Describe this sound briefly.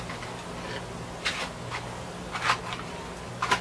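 Scattered light clicks and taps from small objects being handled in the hands, over a steady low hum.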